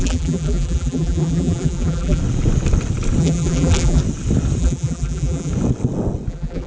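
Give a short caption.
Mountain bike riding fast down a bumpy grass slope: wind rumbling on the camera's microphone, with the bike's chain and frame rattling and clicking over the bumps throughout.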